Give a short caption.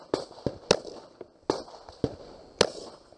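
A semi-automatic pistol fired over and over through a timed course of fire: sharp shots at irregular spacing, often in quick pairs, with short pauses between groups of shots.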